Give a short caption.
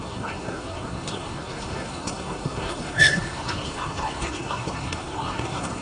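Hoofbeats of a single horse trotting on turf while pulling a carriage, a run of soft ticks.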